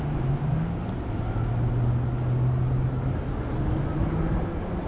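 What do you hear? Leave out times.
Wind rushing over the microphone with road noise from riding an electric bike in traffic.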